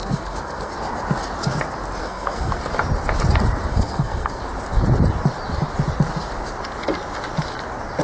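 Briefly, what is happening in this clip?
Hands fitting the plastic air box lid and intake duct in a van's engine bay: scattered light plastic clicks and knocks.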